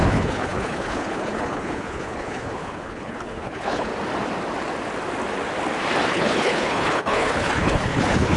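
Ocean surf washing against rock cliffs, with hard wind buffeting the microphone. The wind rumble eases in the middle and gusts up again near the end, and waves surge through twice late on.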